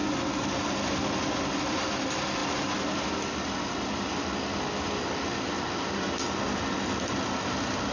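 Commercial charcoal igniter running with a steady mechanical hum while the charcoal inside catches fire.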